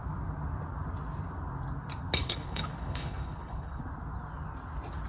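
Wooden utensil scraping thick sourdough starter out of a glass bowl into a glass jar: faint scraping with a few light clicks against the glass, several close together about two and a half seconds in, over a low steady hum.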